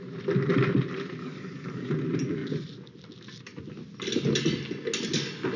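Irregular knocks, clatter and shuffling as a display mannequin is carried in and set up, with a few sharp clicks near the end.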